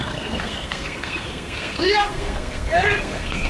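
Background ambience with small chirping calls, and two short voice-like calls about one and a half and two and a half seconds in.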